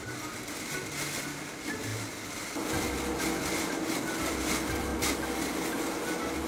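Fingers brushing and flicking through the tips of a tray of tall grass: a steady crackling rustle, with a faint low steady tone underneath from about two and a half seconds in.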